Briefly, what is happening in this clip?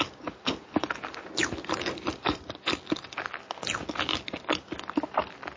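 Close-miked chewing and biting of soft chocolate layer cake: a dense, continuous run of small mouth clicks and smacks.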